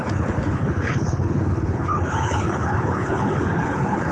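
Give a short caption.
Continuous riding noise from a motorcycle moving through traffic: its own engine and the wind, mixed with the engines of the surrounding motorcycles and cars.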